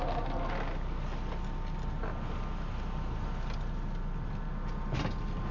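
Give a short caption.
Fishing boat's engine and pot-hauling gear running with a steady low drone while a crab trap is hauled aboard.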